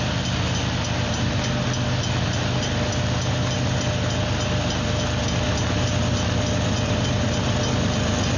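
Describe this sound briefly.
Canadian Pacific GE ES44AC diesel locomotives hauling a double-stack container train pass close by with a steady engine rumble.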